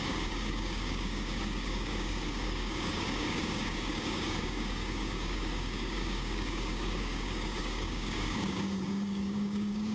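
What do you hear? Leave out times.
Fairchild J44 turbojet engine running, a loud, steady jet noise.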